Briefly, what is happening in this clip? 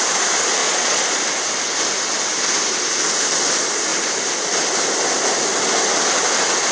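Sea surf washing onto a sandy beach.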